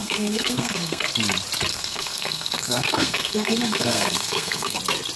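Spatula scraping and tapping against a frying pan over food sizzling, with many quick clicks as the food is stirred and turned.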